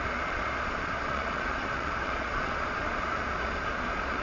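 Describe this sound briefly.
Steady rushing roar of a thin sheet of water jetting up the slope of a FlowRider surf-wave machine, even and unchanging throughout.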